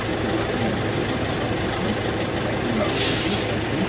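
Van engine idling steadily, with a short bright clink or rattle a little over three seconds in.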